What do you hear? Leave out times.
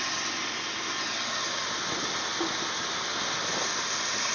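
Tractor-driven wheat thresher running steadily, its drum and fans churning as sheaves are fed in.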